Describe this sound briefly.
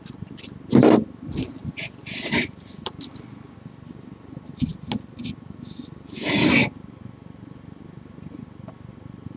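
Burlap fabric on a lampshade being handled and pressed while a hot-glued seam is worked: scattered rustles and a few knocks.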